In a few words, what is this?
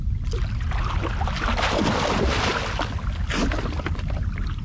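boat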